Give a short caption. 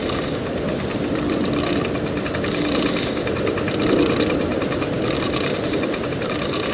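A Line Dancer rod-action device on the fishing rod running, a steady mechanical whir with a faint rattle as it works the lure.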